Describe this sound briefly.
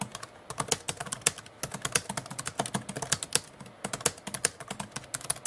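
Typewriter being typed on steadily: a fast, dense run of keystrokes.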